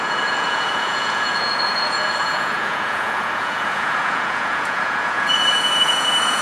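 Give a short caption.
Flexity Outlook streetcar's steel wheels squealing as it rounds a tight curve of track at low speed.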